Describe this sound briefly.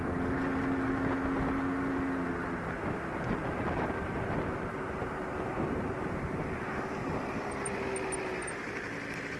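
Motor vehicle engine running under steady wind and road rush as the vehicle travels along a road.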